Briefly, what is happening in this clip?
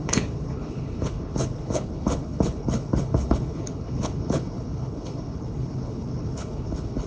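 Colored pencil scratching on drawing paper in short, light strokes.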